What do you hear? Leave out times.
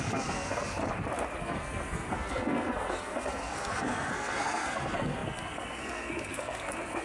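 Fireworks display: many aerial shells bursting and crackling in quick succession, a continuous rattle of pops over a low rumble.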